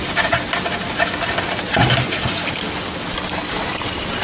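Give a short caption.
Light clicks and taps from hands handling a plastic multimeter case and pressing on its cartridge fuses.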